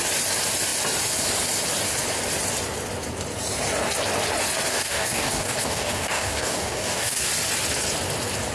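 Hot caramel sizzling and bubbling in a stainless steel saucepan as cold liquid cream is poured in slowly, with a wooden spoon stirring through it. There is one sharp knock about six seconds in, and the hiss dies down near the end.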